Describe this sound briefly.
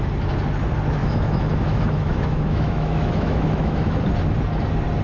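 Off-road vehicle's engine running steadily while driving, heard from inside the open cabin.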